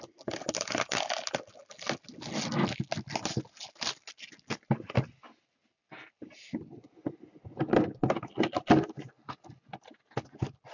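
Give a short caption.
A retail box of trading cards being unwrapped and opened by hand: plastic wrap and cardboard crinkling, tearing and scraping in irregular bursts.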